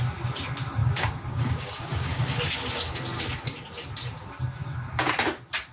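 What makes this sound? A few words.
water tap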